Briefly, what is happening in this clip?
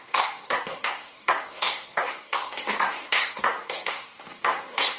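Table tennis rally of topspin loops and counterloops.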